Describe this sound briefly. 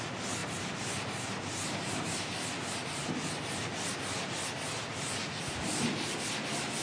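Chalkboard being wiped with a cloth duster: steady rubbing in quick, repeated back-and-forth strokes.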